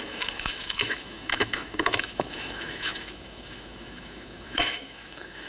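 Light metallic clicks and taps as locking pliers are handled and set onto the top of a shock absorber's piston rod, then one sharp snap near the end as the pliers lock onto the rod.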